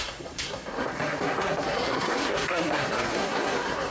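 An audience knocking on tables all at once, a dense patter of many overlapping knocks that swells after about a second and thins out near the end: a show-of-hands vote done by knocking.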